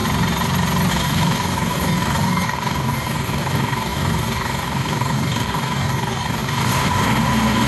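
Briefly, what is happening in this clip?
Diesel engine of a crawler rice combine harvester running steadily as the machine drives on its tracks.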